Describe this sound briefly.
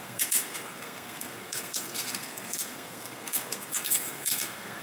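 Light, scattered clicks and ticks of a hobby knife and tweezers against a brass photo-etch fret as the protective plastic film is lifted off its grilles.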